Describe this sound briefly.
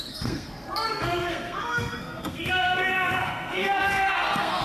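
Basketball game in a large gym: a ball bouncing on the hardwood floor, short sneaker squeaks, and overlapping shouts from players and spectators, echoing in the hall.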